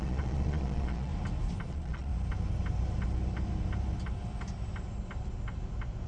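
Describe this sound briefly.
Semi-truck's diesel engine running, heard from inside the cab as the truck gets going, a steady low rumble with a fast, even ticking over it.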